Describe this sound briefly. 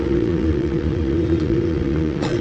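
Cabin noise of a Boeing 787 taxiing: a steady engine hum with two held tones over a low rumble.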